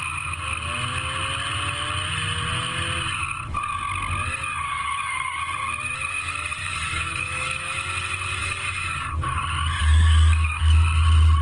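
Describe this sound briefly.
Mazda Miata drifting: the tyres squeal continuously as the car slides.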